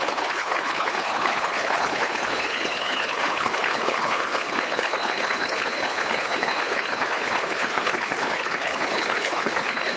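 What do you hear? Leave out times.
Arena audience applauding steadily, with a few high shouts from the crowd rising above it now and then.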